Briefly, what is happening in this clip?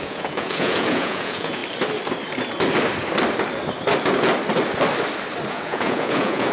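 Many fireworks and firecrackers going off at once across a city: a continuous crackle of overlapping pops and bangs, with louder single bangs scattered irregularly through it.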